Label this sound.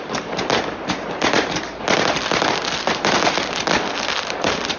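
fireworks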